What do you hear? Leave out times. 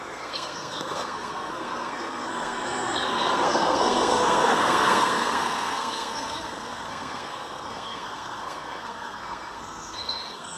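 Outdoor street ambience.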